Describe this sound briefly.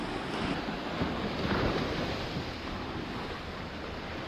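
Sea surf breaking on a sandy, rocky shore.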